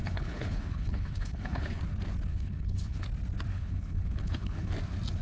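Steady low wind rumble on the microphone, with scattered light clicks and rustles from gloved hands handling a multi-hook fishing rig.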